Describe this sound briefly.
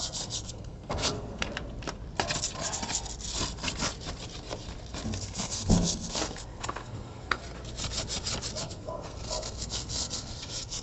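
Stiff brush scrubbing a greasy motorcycle drive chain and its rear sprocket in runs of quick back-and-forth strokes, with short pauses between runs.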